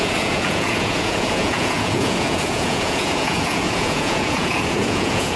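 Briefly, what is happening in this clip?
Aluminium-foil blister packing machine running: a steady mechanical clatter with irregular light clicks and knocks throughout.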